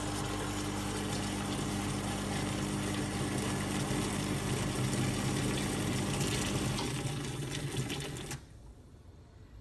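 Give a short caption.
Espresso machine hissing from its hot-water wand as the valve is opened.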